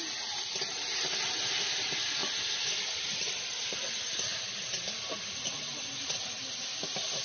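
Chopped tomatoes sizzling in hot oil in a metal wok, stirred with a long metal spatula that scrapes and clicks against the pan.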